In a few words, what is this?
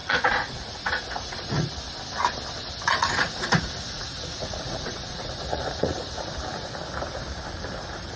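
handling clicks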